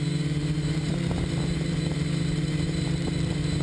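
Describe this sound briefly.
Electric motors and propellers of an FPV multirotor drone in flight, heard through its onboard camera.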